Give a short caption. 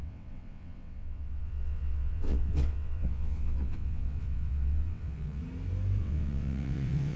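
Subaru Sambar kei truck's 660 cc four-cylinder engine running.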